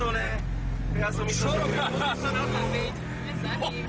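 Car engine and road noise heard from inside the cabin, the engine's pitch rising between about one and three seconds in as the car speeds up, under loud talking.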